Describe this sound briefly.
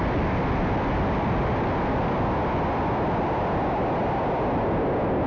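Steady, loud rushing noise of a Wildman Jr. high-power rocket in flight, picked up by its onboard camera.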